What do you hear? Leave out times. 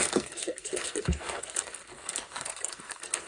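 Wrapping on a rolled diamond-painting canvas rustling and crinkling as it is handled, with a couple of soft knocks.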